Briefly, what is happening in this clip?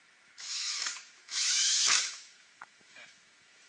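Cordless drill driving in a screw that fastens the handle into its side bracket: two short runs.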